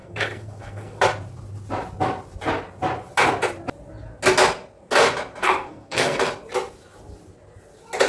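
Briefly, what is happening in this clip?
A cloth rubbing over a stainless-steel two-burner gas stove, with irregular clatters and knocks of its metal parts as they are wiped and moved.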